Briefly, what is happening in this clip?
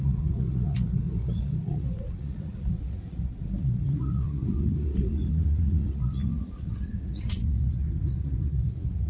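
Small birds chirping in short, scattered calls, over a steady low rumble.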